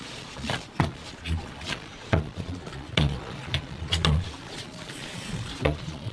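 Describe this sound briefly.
Sounds aboard a drifting fishing boat: irregular low thumps with many sharp knocks and clatters scattered through.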